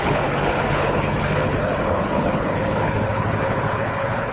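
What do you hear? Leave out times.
Road traffic.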